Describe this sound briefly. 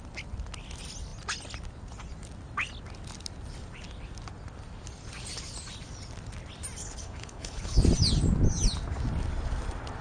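European starlings feeding close by, giving many short harsh squawks and chirps.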